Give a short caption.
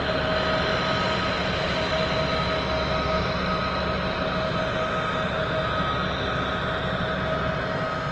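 Jet airliner running at the airport: a steady whine with two held tones over a broad rush.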